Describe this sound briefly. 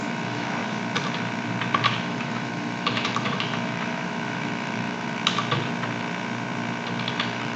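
Computer keyboard keys tapped in short, scattered clusters of clicks while dates are typed into a form, over a faint steady background hum.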